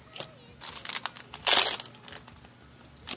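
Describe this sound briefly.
Foil trading-card booster pack wrappers crinkling in the hands as packs are torn open, with irregular sharp crackles between quieter stretches.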